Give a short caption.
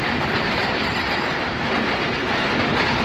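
Pakistan Railways Jaffer Express passenger train, heard from an open coach doorway, its wheels clattering steadily over the rails as it pulls into a station.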